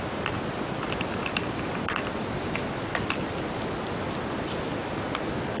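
Light, irregular plastic clicks and taps from in-ear earphones being handled, about ten in all, the loudest about two seconds in and two close together near the end, over a faint steady hiss.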